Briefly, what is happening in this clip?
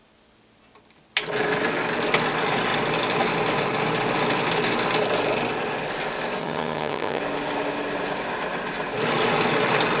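Benchtop drill press spinning a Ballistic Products double roll crimper to roll-crimp a shotshell hull.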